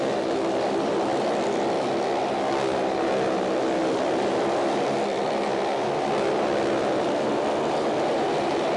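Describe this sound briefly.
Motorcycle engines held at steady high revs as the bikes circle the vertical wooden wall of a Well of Death, a loud, continuous, layered engine drone with no let-up.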